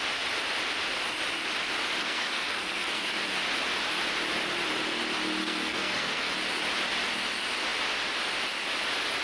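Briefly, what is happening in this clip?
Oxy-acetylene torch flame hissing steadily while welding aluminium on an engine crankcase.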